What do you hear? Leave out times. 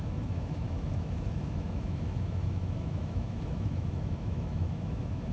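Steady low rumble of road and engine noise heard from inside the cabin of a car driving at an even speed.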